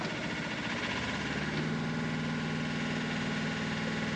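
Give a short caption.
Sailboat's newly rebuilt inboard engine running with a fast, even beat.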